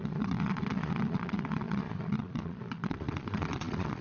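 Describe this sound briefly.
Fireworks display going off in a dense, continuous barrage of bangs and crackling.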